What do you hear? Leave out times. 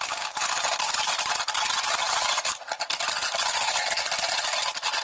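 Crisp fried pasta pieces rattling and scraping against a plate as they are tossed with masala powder, in dense stretches with short breaks.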